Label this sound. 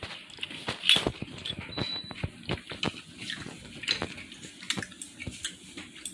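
cutlery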